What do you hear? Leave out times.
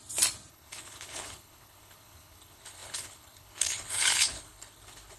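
Loose plastic Lego bricks clattering and shifting under the feet of a servo-driven legged walking robot.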